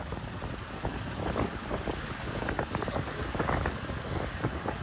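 Wind buffeting the microphone over a low road and traffic rumble while riding on a moving motorbike through city traffic.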